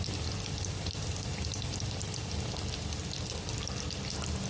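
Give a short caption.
Egg rolls deep-frying in hot oil in a kadai: a steady crackling sizzle of many small pops.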